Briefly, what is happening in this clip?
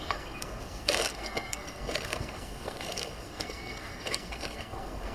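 Butter paper rustling and crinkling as it is pressed into place along the sides of a metal cake tin.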